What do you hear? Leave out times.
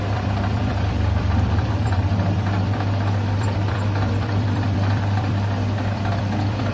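A milling machine runs steadily with a constant motor hum as it drills and cuts an aluminium block.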